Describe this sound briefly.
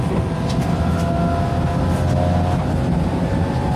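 Electric train running on the rails, heard from the driver's cab: a steady wheel-and-track rumble with a motor whine that slowly rises in pitch as the train gathers speed.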